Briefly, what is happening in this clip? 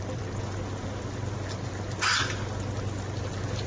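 Spoon stirring a tomato tadka in a stainless steel pan, with scattered short scrapes of the spoon against the pan as it fries quietly, over a steady low hum.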